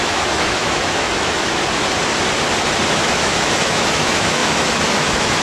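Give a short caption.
Heavy rain and gusting wind of a severe thunderstorm, a steady rushing noise.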